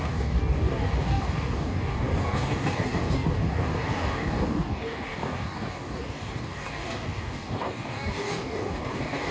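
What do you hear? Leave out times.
Freight train passing close by.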